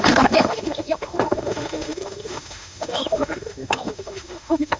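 A bird calling with low, wavering notes, over scattered light clicks and knocks of handling at a kitchen sink.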